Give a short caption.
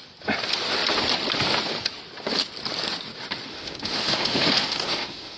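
Dry branches and grass rustling and crackling as they are pushed aside, in three spells with many sharp clicks of twigs.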